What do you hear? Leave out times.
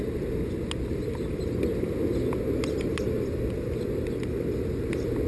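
Steady low rush of fast river water flowing out below the dam, dull and muffled, with no high hiss. A dozen or so small sharp clicks and ticks come at irregular times over it.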